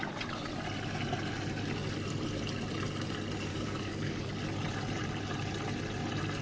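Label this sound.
washing machine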